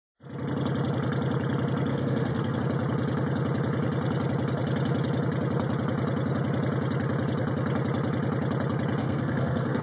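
Honda Shadow Phantom's V-twin engine idling steadily through a Vance & Hines aftermarket exhaust, with an even, rapid lumpy pulse.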